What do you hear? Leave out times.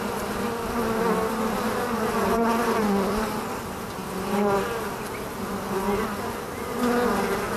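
Honeybees buzzing as they fly in and out of a hive entrance: a steady hum of many wings, with brief louder swells each time a forager flies close past, several times over.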